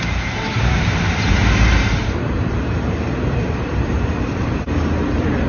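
Outdoor city street ambience: a steady low traffic rumble, with a brighter hiss over it that cuts off abruptly about two seconds in.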